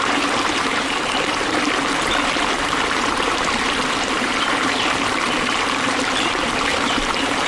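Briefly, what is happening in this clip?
Steady flowing stream water.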